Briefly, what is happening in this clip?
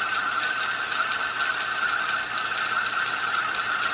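Small metal lathe running with its carbide tool bit pressed against the spinning bolt's end face: a steady whine that slowly rises in pitch, over fast, even ticking from the lathe's drive. The tool is pushing into and indenting the metal rather than cutting it.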